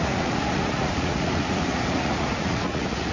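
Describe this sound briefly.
Waterfall gushing down rocky cascades: a loud, steady rush of falling water.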